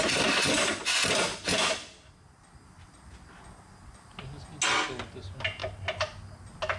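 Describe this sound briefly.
Impact wrench hammering in several short bursts.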